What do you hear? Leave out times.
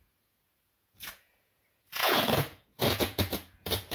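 Adhesive tape being ripped off its roll in several pulls.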